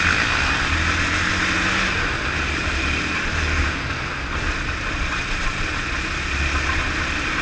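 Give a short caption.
Honda TRX450R ATV's single-cylinder four-stroke engine running under load, revving up and down with the throttle.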